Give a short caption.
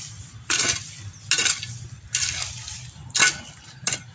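A garden hoe chopping into wet soil to cut out weeds.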